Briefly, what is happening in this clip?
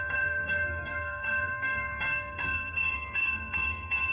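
Railroad crossing warning bell ringing on and on in a quick, even rhythm, a bright metallic tone with several overtones. The crossing signals have activated with no train present: a signal malfunction.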